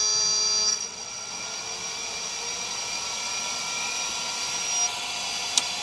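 Mac Classic power supply switched on without its motherboard, with the hard drive starting up: a loud multi-tone whine for about a second as the drive spins up, then a steady, quieter whine as it keeps spinning, with a single click near the end. The supply stays powered and keeps the drive running.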